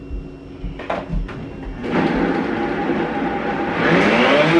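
Countertop blender starting about two seconds in and running, blending a full jar of fruit, spinach and almond milk into a smoothie; it gets louder about two seconds after it starts. A couple of light knocks come before it starts.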